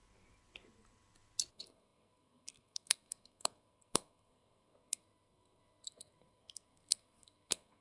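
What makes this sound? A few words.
Lego bricks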